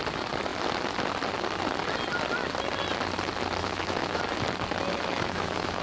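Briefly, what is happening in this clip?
Steady rushing noise like rain falling on a surface.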